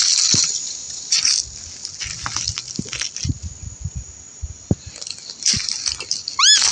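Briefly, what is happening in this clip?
Footsteps crunching through dry grass and leaves, irregular and uneven, over a steady high-pitched hiss.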